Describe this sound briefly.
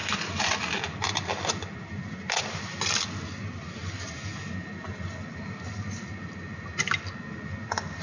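Plastic food packaging being handled: the film lid of a chawanmushi cup and a soup pouch crinkling, peeling and tearing open. It comes in short crackly bursts with quiet gaps.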